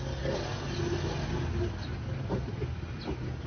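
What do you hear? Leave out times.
A motor vehicle's engine running with a steady low rumble, with a few sharp knocks from cardboard parcels being handled and set down.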